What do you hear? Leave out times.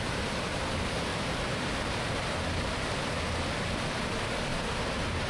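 River rushing steadily, a constant even hiss with no breaks.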